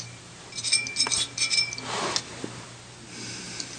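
Light metallic clinks and knocks from an oil burner motor and its squirrel-cage blower wheel being handled and turned over on a workbench, with a cluster of clicks about a second in and a soft swish a little later. A faint steady hum lies underneath.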